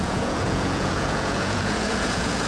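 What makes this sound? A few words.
vehicle engine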